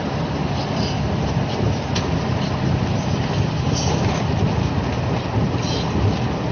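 Vehicle engine running steadily while driving, heard from inside the cab, with road noise and occasional short rattles of the body.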